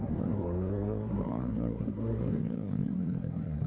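Honda Grom single-cylinder 125 cc motorcycle engine running under way, its pitch rising and falling a little with the throttle, over steady wind noise.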